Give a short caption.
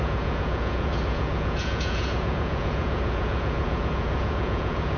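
Ship's engine-room machinery running: a loud, steady low drone with a constant hum.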